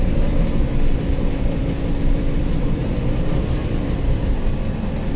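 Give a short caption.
Interior of a Volvo B9TL double-decker bus under way: its diesel engine and road noise run steadily, with short knocks and rattles from a bumpy road.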